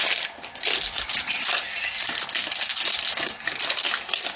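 Foil Pokémon booster pack being torn open, with one sharp rip just after the start, then crinkling of the foil wrapper and the cards being handled.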